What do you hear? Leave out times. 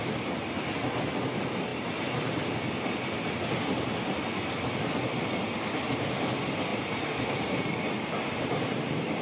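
JR Freight container train's wagons running past close by, a loud, steady rumble of wheels on rail.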